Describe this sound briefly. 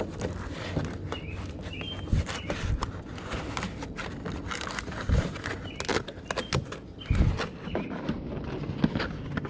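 Repeated knocks, clatter and scraping as a Coleman two-burner propane camp stove is handled and shimmed level on a truck tailgate with a cardboard box and a wooden block.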